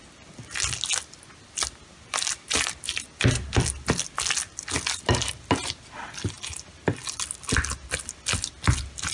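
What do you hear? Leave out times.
Cooked sweet plantains being mashed in a glass bowl with a wooden slotted spatula: an irregular run of knocks and scrapes of wood against glass with soft mashing, a few knocks much louder than the rest.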